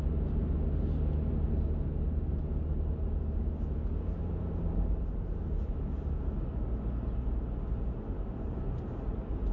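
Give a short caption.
Car driving on a rough, worn road, heard from inside the cabin: a steady low drone of engine and tyres, with faint scattered ticks over it.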